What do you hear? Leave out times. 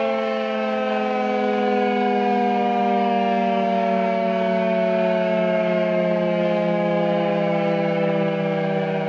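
Castle Castings air-raid siren winding up.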